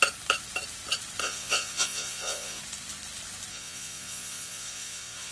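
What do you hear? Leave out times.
Sliced mushrooms sizzling steadily in a frying pan, sautéing dry without giving off water.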